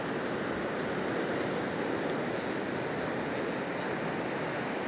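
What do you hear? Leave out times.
Ocean surf breaking and washing in, a steady, even wash of whitewater noise.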